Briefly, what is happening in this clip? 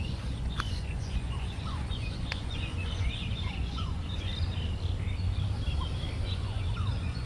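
Forest birds chirping: many short, quick downward-sweeping chirps overlapping throughout, over a steady low rumble and a thin steady high tone.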